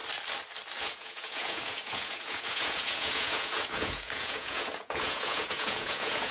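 Plastic bubble mailer being opened and handled, a continuous crackly crinkling and rustling of the plastic with a brief pause about two-thirds of the way through.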